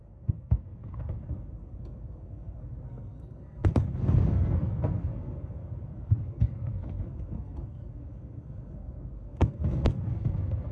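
Aerial fireworks shells bursting: sharp bangs, some single and some in quick pairs, over a low rolling rumble. The loudest cluster comes about three and a half seconds in and trails off in a long rumble, and another group of bangs comes around nine and a half seconds in.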